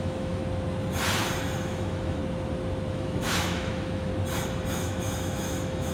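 Compressed-air hisses from Kobe Municipal Subway trains standing at the platform: two loud blasts of air, then a quick run of about six short hisses, over a steady hum with one high tone.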